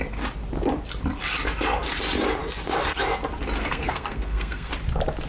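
Close-miked chewing of a fresh strawberry with whipped cream: a continuous run of irregular mouth and chewing noises.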